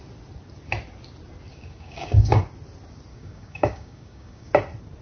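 Kitchen utensils knocking against a steel pot: a few short sharp clicks about a second apart, with a duller, heavier knock near the middle.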